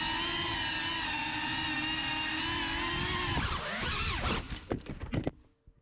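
GEPRC CineLog 35 cinewhoop drone's brushless motors and propellers whining at a steady high pitch, then swinging sharply up and down in pitch as the throttle changes. About four and a half seconds in it crashes with a quick run of clattering knocks, the motors cut off, and two sharp clicks follow near the end.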